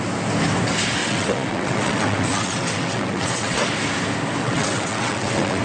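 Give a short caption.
Automatic reinforcing wire mesh welding machine running, with a deep electrical hum that swells and fades as the weld heads fire.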